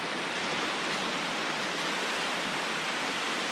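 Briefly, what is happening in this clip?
Steady wash of surf breaking on the shore, an even hiss with no distinct strokes or pauses.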